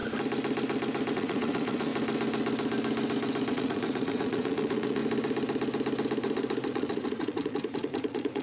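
Märklin 4147/11 live-steam ship's engine running under steam with a fast, even beat, turning a belted dynamo that is lighting a bulb. Near the end the beats become more distinct and widely spaced.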